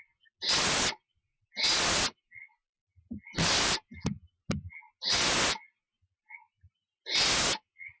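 Barn owl owlets giving their harsh, rasping hiss calls, six of them one to two seconds apart. This is the hissing 'snore' that barn owl chicks use to beg for food.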